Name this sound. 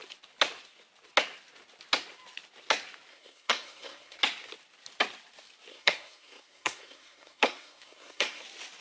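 chopping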